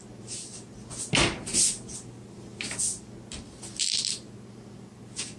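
Handling noise: a sharp knock a little under one and a half seconds in, then a lighter click, and a brief rattle of quick clicks about four seconds in, over a low steady hum.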